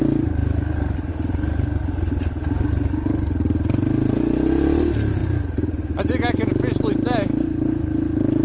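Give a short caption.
Yamaha TTR230 dirt bike's single-cylinder four-stroke engine running under load on the trail.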